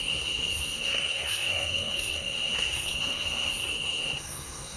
Zhonggua Rd., 桃米里, Taiwan - In the grass
In the grass, Frog Sound, Sound of insects, late at night
Zoom H2n MS+XY